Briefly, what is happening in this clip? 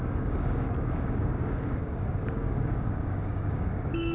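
Royal Enfield motorcycle riding at speed, heard from on the bike: the engine runs steadily under a constant rush of wind and road noise.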